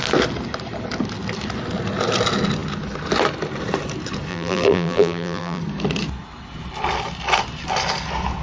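A Reeves' turtle with a small skateboard under its shell scrabbling free of a tight gap. Its shell and board knock sharply against a plastic tub and a wooden floor several times, between scraping and the rumble of the little wheels rolling on the boards.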